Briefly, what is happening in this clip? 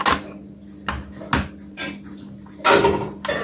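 Sharp clicks and taps of hard plastic and metal laptop parts being handled during disassembly.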